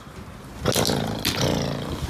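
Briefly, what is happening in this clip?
Handling noise from a handheld phone camera being moved about: four sharp clicks or knocks, with stretches of rough, partly pitched noise between them.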